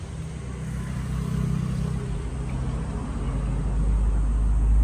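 A car on the road passing by, its engine rumble growing louder toward the end.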